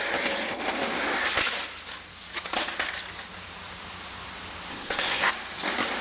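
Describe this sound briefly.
Skateboard wheels rolling loudly over concrete, with scattered sharp knocks of the board on tricks and landings, through a camcorder's microphone.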